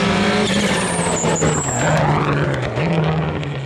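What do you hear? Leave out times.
Ford Escort rally car's engine revving hard, its pitch climbing and dropping again and again with gear changes.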